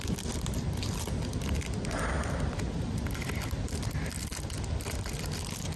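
Thin plastic film being peeled off trading cards by hand: quiet, scattered crinkles and small ticks.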